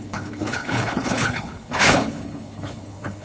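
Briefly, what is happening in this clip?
Komatsu PC200 hydraulic excavator's diesel engine running steadily, with repeated sharp knocks and cracks as the bucket rakes through brush and soil and breaks branches.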